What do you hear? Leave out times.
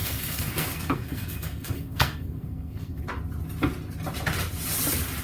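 A knife working through a bone-in ham.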